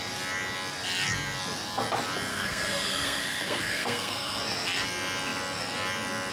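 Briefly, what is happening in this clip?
Electric dog grooming clipper running steadily as it is worked through a Shih Tzu's long coat to cut it down.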